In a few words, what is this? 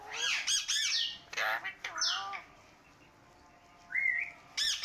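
parrot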